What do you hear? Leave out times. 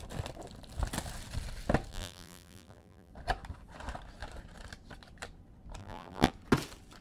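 Trading-card pack wrapper being torn open and crinkled in the hands.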